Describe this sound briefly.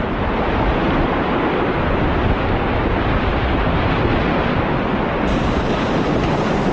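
Whitewater rapids rushing and splashing around a kayak, heard close up from the boat. A low buffeting of wind on the microphone runs under it for part of the time.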